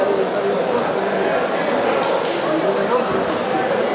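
Crowd of spectators talking and calling out over one another, with a few sharp smacks about halfway through.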